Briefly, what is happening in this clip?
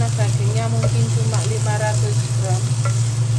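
Aromatics and rawon spice paste sizzling in oil in a nonstick pot, stirred and pushed around with a wooden spoon while they sauté until fragrant. A steady low hum runs underneath.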